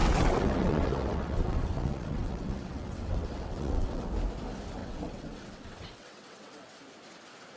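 A sudden thunderclap right at the start, then a long low rumble of thunder that slowly fades and cuts off suddenly about five and a half seconds in, over the steady hiss of heavy rain.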